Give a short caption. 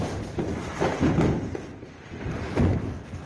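Diwali ground spinner fireworks hissing as they spin and throw sparks, with a string of irregular sharp pops and thumps.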